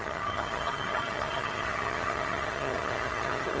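Steady low hiss and hum with no clear source, with a couple of faint ticks about half a second and a second in.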